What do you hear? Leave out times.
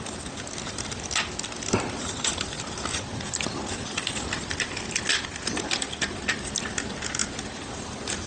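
Hard plastic parts of a large Transformers action figure clicking and tapping at irregular times as they are worked and pushed into place.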